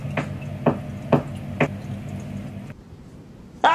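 Fire button of a Geekvape Aegis X box mod clicked repeatedly, about two sharp clicks a second, five presses in a row as used to switch the mod on or off. Near the end a loud rush of noise with a rising tone starts suddenly.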